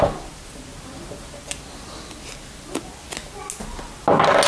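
A few light clicks and taps of tools and a roll of electrical tape being handled on a wooden tabletop, then a louder noisy scuff lasting about half a second near the end.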